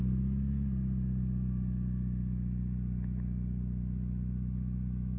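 Mitsubishi Lancer Evolution VIII's turbocharged four-cylinder engine catching and flaring up, then settling about half a second in into a steady idle through an aftermarket exhaust, a little bit loud.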